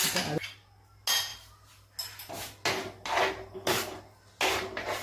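Metal spoon scraping cooked sago out of a glass bowl into a steel pot, with a sharp knock against the bowl about a second in, then a spoon stirring the pot in several short scraping strokes against the steel.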